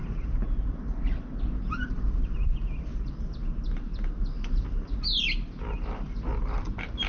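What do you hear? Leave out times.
Several wild birds calling.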